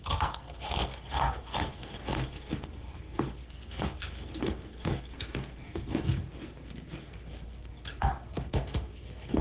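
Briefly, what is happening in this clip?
Hardened baking soda chunks crunching and crumbling, in irregular clusters of crisp cracks with quieter crumbly rustling between them.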